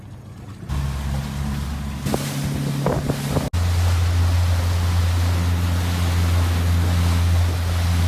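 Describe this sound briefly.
Motorboat engine: a short beep as the ignition key is turned.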